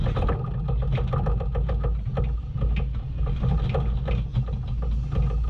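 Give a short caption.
Bobcat E35i compact excavator's diesel engine running steadily as the machine digs, with frequent clanks and knocks from the bucket and arm working stony soil.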